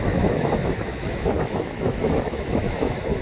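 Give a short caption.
Wind-driven waves breaking against boulders and a concrete seawall, heavily overlaid by wind buffeting the microphone.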